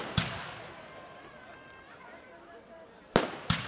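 Aerial firework shells bursting: two loud bangs in quick succession just after the start, and two more about three seconds later, each trailing off in a rolling echo.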